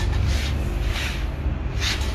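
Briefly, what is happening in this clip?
Plastic toy gun being handled and its parts fitted together: scattered clicks and knocks of hard plastic.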